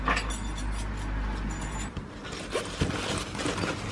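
Rustling and short scrapes of an OGIO nylon backpack being handled and packed, with zippers clicking and rasping as its pockets are worked.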